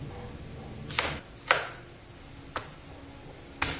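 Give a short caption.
Kitchen knife slicing bell pepper and cabbage on a plastic cutting board.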